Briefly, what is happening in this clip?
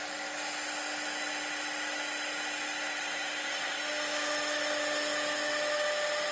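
Multi-spindle CNC router working a wood panel: high-speed spindle motors whining over the hiss of the cutting.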